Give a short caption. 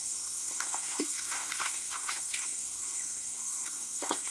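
A German shepherd wading through a shallow rocky stream, its legs making many small, irregular splashes and sloshes in the water. A steady, high-pitched insect drone runs underneath.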